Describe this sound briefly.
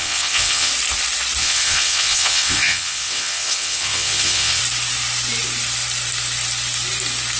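Sliced red onions sizzling in olive oil in an enameled cast-iron Dutch oven, softening as they sauté, stirred with a silicone spatula.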